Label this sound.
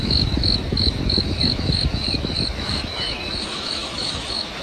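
insect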